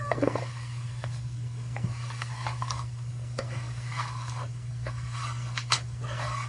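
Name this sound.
cat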